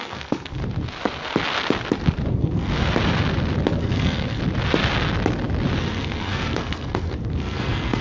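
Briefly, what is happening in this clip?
Aerial fireworks display: a rapid series of sharp bangs from bursting shells, over a continuous crackling hiss.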